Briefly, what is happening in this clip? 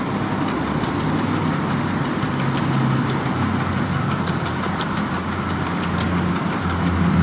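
Roco ICN model train running around a track helix: faint, quick clicking of its wheels over the rails, with a low motor hum that comes and goes.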